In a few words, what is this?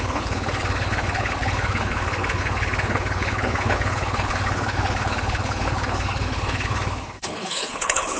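tractor engine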